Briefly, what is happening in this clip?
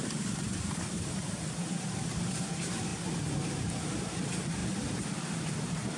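A steady low rumble of outdoor background noise.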